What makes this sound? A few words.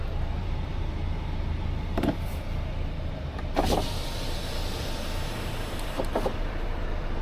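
truck engine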